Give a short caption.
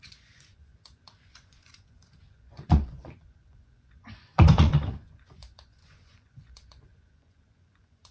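Small clicks and rattles of a handheld luggage scale's hook and strap on a hard-shell suitcase handle, with three dull thumps as the suitcase is lifted and shifted.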